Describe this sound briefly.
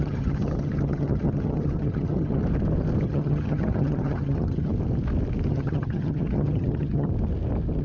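Steady wind rush on the microphone of a mountain bike riding fast downhill, over the noise of its tyres on a gravel and dirt track.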